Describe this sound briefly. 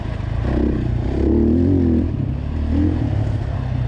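Dirt bike engine riding a trail.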